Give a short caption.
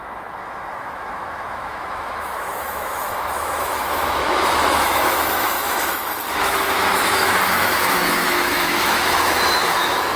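East Midlands Railway diesel multiple unit approaching and passing at line speed.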